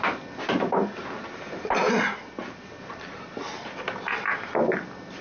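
Billiard balls clacking and knocking against each other and the table as they are gathered and set out, a handful of separate sharp clicks, the loudest about two seconds in.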